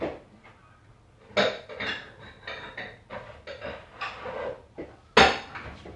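Dishes and kitchenware clattering: a run of sharp clinks and knocks, with the loudest knock about five seconds in.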